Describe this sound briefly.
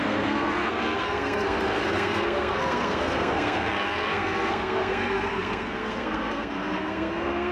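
World Superbike race bikes' engines running at high revs, several at once and overlapping, their pitch sliding up and down as they pass.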